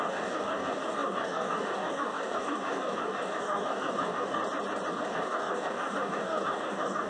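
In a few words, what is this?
diesel engine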